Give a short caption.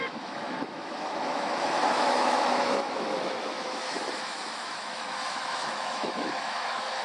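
Articulated lorry with an empty timber trailer passing close by on a wet road.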